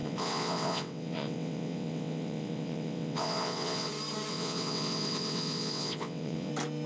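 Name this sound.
air shears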